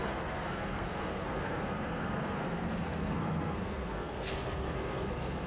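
Steady street traffic noise: a continuous rumble of vehicle engines with a low hum, at an even level throughout.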